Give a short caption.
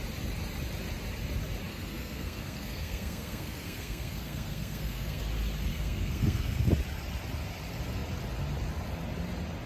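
City street traffic on a wet road: a steady low rumble of passing cars and tyre noise.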